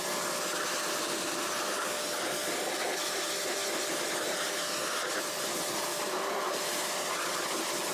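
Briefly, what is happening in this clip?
Pressure washer running and spraying water: a steady motor whine under a loud hiss of spray.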